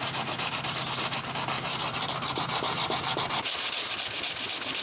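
Hand sanding block scraping back and forth in quick, even strokes over a painted car side skirt, smoothing away flaking paint.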